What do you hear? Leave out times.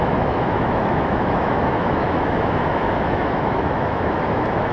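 Ocean surf breaking and washing up a sandy beach: a steady, unbroken rush with a low rumble.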